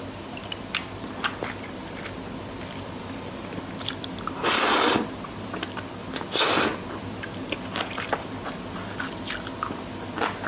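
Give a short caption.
Close-up eating sounds: quiet chewing and small mouth and chopstick clicks.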